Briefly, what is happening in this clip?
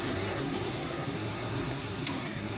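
Motorcycle engine of a tricycle (motorcycle with sidecar) running steadily while riding, heard from inside the sidecar, with road noise.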